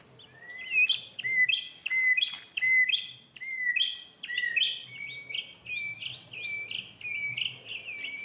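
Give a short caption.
Caged white-rumped shamas (murai batu) singing almost without pause: loud, varied whistled phrases with rising and falling glides and quick trills.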